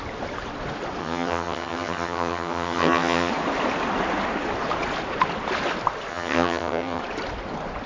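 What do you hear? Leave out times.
Rushing water of a river riffle around a canoe, with scattered sharp splashes from the wooden paddle.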